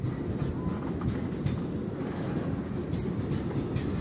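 Container freight train's wagons rolling past on the track: a steady low rumble with wheels clicking over the rail joints.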